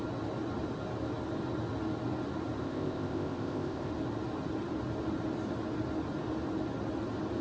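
Steady hum of CT scanner equipment: a constant low drone with a faint hiss over it.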